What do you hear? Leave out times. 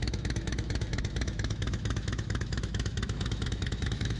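Cruiser-style motorcycle engines running loudly close by, a rapid, even run of exhaust pulses.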